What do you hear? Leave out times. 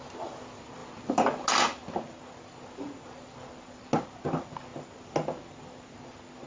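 Small metal parts of an electric blower motor being handled.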